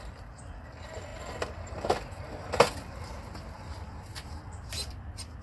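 Redcat Gen8 RC rock crawler knocking and clattering as it drops nose-first off a wooden plank onto rocks, with two sharp knocks about two and two and a half seconds in, the second the loudest. Lighter clicks follow near the end, over a low steady rumble.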